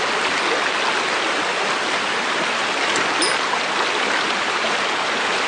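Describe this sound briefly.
Small stream running over a stony bed: a steady, even rush of water. A few faint, short high notes are heard now and then.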